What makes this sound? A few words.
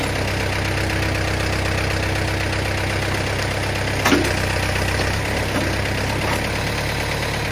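backhoe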